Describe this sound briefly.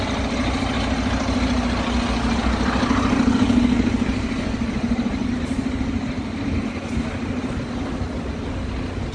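Town-centre road traffic: cars and double-decker buses running past in a steady rumble.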